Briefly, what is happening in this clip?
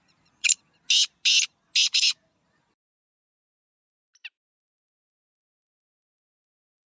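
Male black francolin calling.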